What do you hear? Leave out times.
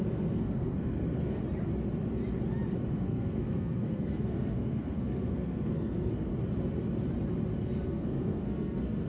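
Steady cabin noise of an Airbus A330-200 airliner in descent, heard from a window seat over the wing: a deep, even drone from the airflow and its General Electric CF6 turbofan engines.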